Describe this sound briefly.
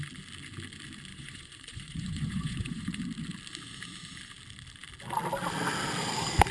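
Scattered clinks and knocks of an anchor chain and gear being handled on a plastic kayak.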